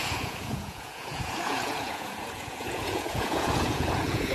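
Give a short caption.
Small waves washing onto a sandy beach, with wind buffeting the microphone.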